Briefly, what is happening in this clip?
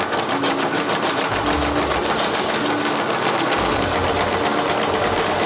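Mechanical spring power hammer striking a red-hot steel bar in a rapid, steady run of blows, drawing the bar out into a tapered hoe blank.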